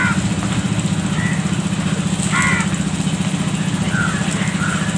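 Crows cawing a few times in short calls, the clearest right at the start and again about halfway through, over a steady low hum of a running motor.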